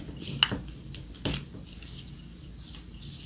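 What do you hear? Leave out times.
Slime mixed with crushed eyeshadow powder being kneaded and pressed by hand in a glass bowl: irregular sticky squishes and crackly little clicks.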